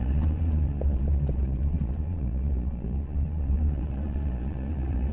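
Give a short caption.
Pickup truck on the move, a steady low engine and road rumble.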